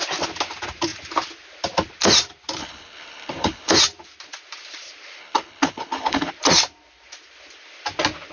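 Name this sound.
nail gun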